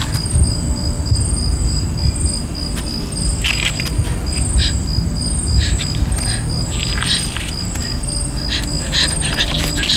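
Insects chirping in a steady, even pulse, high-pitched, about two pulses a second, over a low ambient rumble. A few short soft clicks come in the second half.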